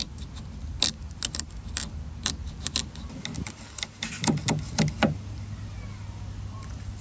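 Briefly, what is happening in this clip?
Razor blade scraper chipping a brittle, flaking finish off old dresser wood: sharp clicks and short scrapes as flakes snap off.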